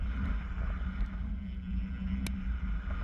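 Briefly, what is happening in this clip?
Wind buffeting a seatpost-mounted GoPro on a mountain bike riding down a gravel flow trail, over the rush of tyres rolling on gravel, with scattered clicks and rattles from the bike.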